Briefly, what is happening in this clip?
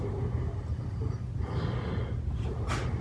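Breathing and faint handling noise close to a handheld camera's microphone, with a few short sharp sniffs or clicks over a steady low room hum.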